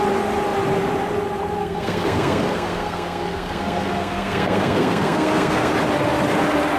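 Wind rushing over the microphone of a camera carried at a gallop, mixed with surf breaking on the beach. The rush swells louder about four and a half seconds in.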